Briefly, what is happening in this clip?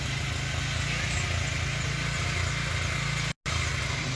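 A small engine running steadily.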